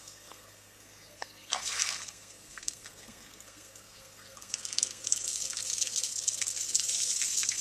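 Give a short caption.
African elephant drinking from a swimming pool: water trickling and pouring as the trunk draws it up and lifts it to the mouth.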